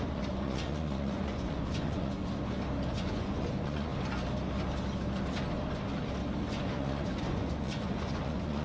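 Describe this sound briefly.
Tractor engine running steadily while pulling a small square hay baler that is working.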